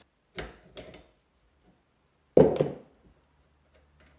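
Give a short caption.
Hand hammer striking a steel front suspension steering knuckle clamped in a bench vise to drive out a ball joint.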